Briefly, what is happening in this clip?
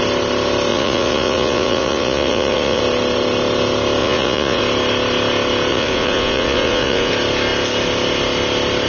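Small automatic-feed CNC wood lathe running: steady machine hum with several held tones, mixed with cutting noise as the tool turns a spinning wooden blank.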